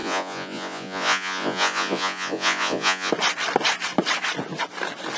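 Block plane shaving the edge of a cedar shingle in quick, short, repeated strokes, about two or three a second, trimming it flush at the corner.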